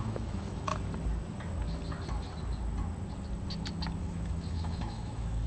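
Insects trilling in a steady high-pitched drone, with scattered short chirps and ticks over a low outdoor rumble.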